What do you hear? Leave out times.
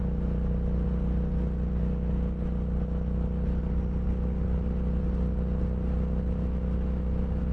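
Motorcycle engine running steadily at an even cruising speed, with a low rush of wind and road noise; the engine pitch holds constant throughout.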